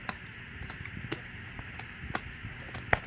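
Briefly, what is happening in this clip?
A Lycan Shepherd puppy chewing a whole raw tilapia: irregular clicks and crunches of small teeth on fish bone and flesh.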